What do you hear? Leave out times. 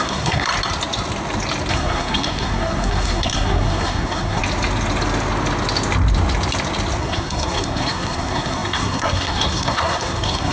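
Oil sizzling faintly and steadily in a pan.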